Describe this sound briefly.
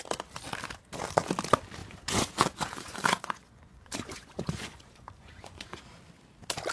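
Thin ice over shallow water being broken: irregular sharp cracks and crunches.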